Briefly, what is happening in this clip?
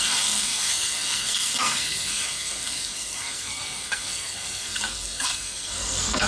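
Chicken pieces sizzling in a hot wok as they are stir-fried.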